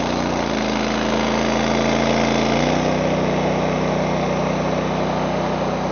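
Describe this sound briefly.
Toro TRX300 walk-behind trencher running with its digging chain cutting a trench through sandy soil.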